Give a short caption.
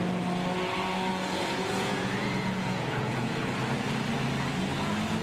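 Several demolition derby cars' engines running hard and revving together, their pitches rising and falling as the cars accelerate and back off.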